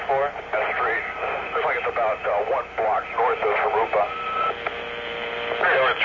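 Recorded police two-way radio traffic: thin, narrow-band voices over the radio that cannot be made out, then a steady tone on the channel from about three and a half seconds in.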